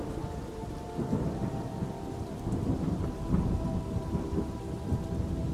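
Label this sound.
thunder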